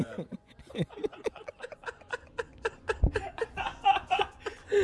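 Several men laughing hard together in quick bursts of breathy, rising-and-falling laughs, with a low thump about three seconds in.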